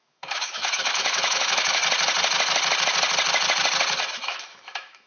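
Electric starter cranking a small single-cylinder Chinese Honda-clone engine over for a compression test, with a gauge screwed into the cylinder. It runs in a fast, even beat for about four seconds, starting about half a second in, then winds down and stops.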